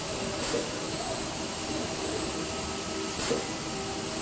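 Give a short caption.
Robotic car-body assembly line running.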